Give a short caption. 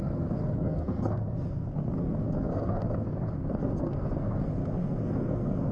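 Mountain bike riding over a dirt trail: a steady loud rumble of wind on the camera's microphone and knobby tyres rolling on hard-packed dirt, with scattered clicks and rattles from the bike over the bumps.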